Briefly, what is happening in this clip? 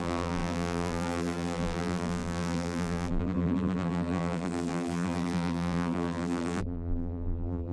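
Briggs & Stratton LO206 single-cylinder four-stroke kart engines running at race pace, the engine note rising and falling as the karts brake and accelerate. The sound changes abruptly several times.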